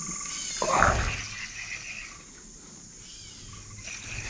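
A frog croaks once, a short call about a second in.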